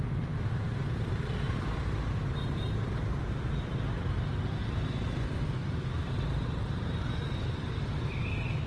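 Steady, loud low outdoor rumble, with faint voices in the background.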